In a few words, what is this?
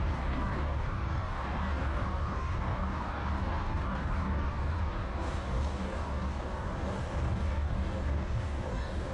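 road traffic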